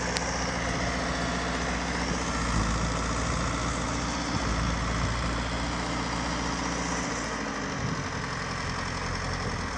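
Ursus 912 tractor's diesel engine running hard as its rear wheel spins in place in the snow. About seven and a half seconds in, the engine note drops.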